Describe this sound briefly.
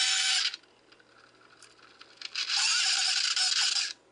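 Opened Seagate 1 TB 7200 RPM hard drive buzzing loudly as it is powered and tries to start. There are two bursts.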